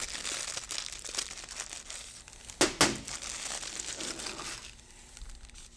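Clear plastic bag crinkling and rustling as small metal lathe parts are unwrapped by hand, with two sharp clicks about halfway through. The crinkling dies down near the end.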